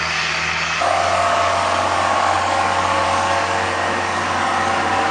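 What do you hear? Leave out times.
Tractor engines running steadily in a string of cut-together recordings. The longest stretch is a New Holland T7.250 driving on the road, with two short sharp clicks part-way through.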